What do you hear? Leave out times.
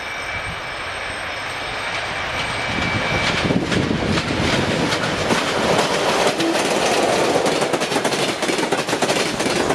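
EP1M electric locomotive and its passenger train passing at speed. A steady high whine is heard as it approaches.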